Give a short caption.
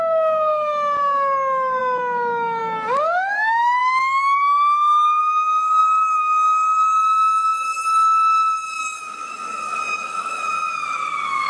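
Fire truck sirens. The first falls in pitch.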